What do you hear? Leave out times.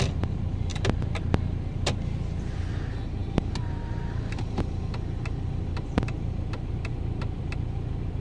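Volkswagen Passat B5 engine idling, heard from inside the cabin as a steady low hum, with scattered sharp clicks from the indicator stalk and switches being worked while the turn signals are tested for a fault.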